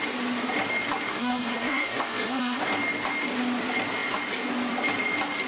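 Wire buckle making machine running through its cycle. A low tone and a clatter of clicks repeat about once a second.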